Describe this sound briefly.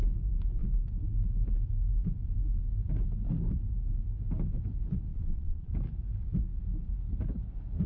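Ford EcoSport driving in the rain: a steady low rumble of engine and road noise, with irregular ticks of rain striking the car.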